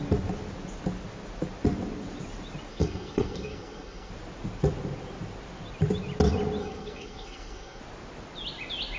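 About ten sharp knocks at irregular spacing, some with a short ringing tone, over a faint background hiss. Near the end a bird gives a quick run of high chirps that fall in pitch.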